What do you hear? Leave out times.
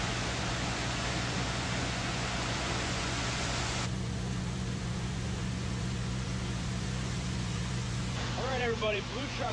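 Tandem grain truck's engine running steadily while driving, a low rumble.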